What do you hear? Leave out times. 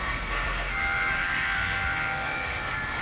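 Electric hair clippers running with a faint, steady buzz.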